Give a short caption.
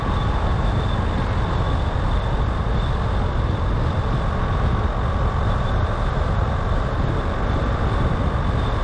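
Steady road noise of a car driving through city traffic: engine and tyre rumble with a faint continuous high whine.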